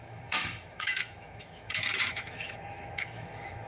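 Scattered light clinks and taps of kitchenware, a handful of sharp separate knocks over a few seconds, over a steady low hum.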